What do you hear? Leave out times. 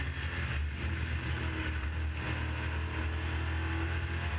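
Modified race car's V8 engine at racing speed, heard up close from on board. The engine note rises on the straights and drops off in the turns, lap after lap, over a constant low drone.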